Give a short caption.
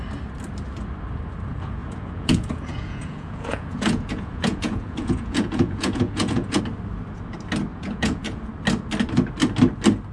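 Sharp metallic clicks and taps from a Kenworth W900 cab door's handle and lock assembly being fitted by hand.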